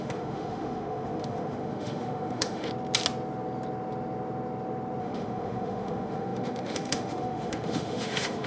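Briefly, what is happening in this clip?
Paper planner stickers being peeled off a sticker sheet and pressed onto planner pages: scattered soft rustles, ticks and paper crinkles. A steady hum runs underneath.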